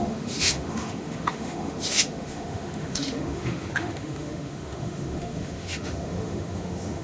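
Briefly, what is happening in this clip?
Several sharp clicks and light taps of hands handling the plastic and metal parts of a motorcycle's rear turn-signal light, over a faint steady background.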